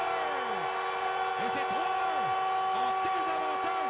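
Arena goal horn sounding one long steady chord over a cheering hockey crowd, right after a home-team goal.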